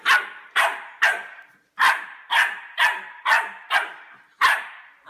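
Labrador retriever puppy barking in a run of about ten sharp barks, roughly two a second, with a short pause in the middle.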